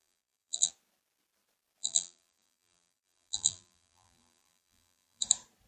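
Computer mouse button clicked four times, each click a quick pair of ticks, spread a second or more apart over near silence.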